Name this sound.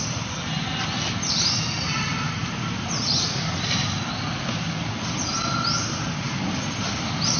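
forest ambience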